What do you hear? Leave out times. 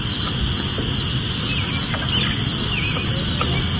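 A steady, high-pitched chorus of calling animals with rapid repeated chirps, over scattered faint clicks and knocks.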